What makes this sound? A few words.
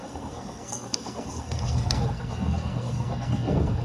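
train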